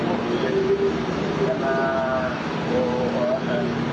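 A person's voice speaking in short, drawn-out phrases over steady background noise with a constant low hum.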